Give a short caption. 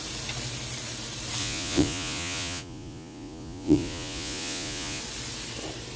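Shredded cabbage with tomato frying in a non-stick pan: a steady sizzle as a wooden spatula stirs and scrapes through it.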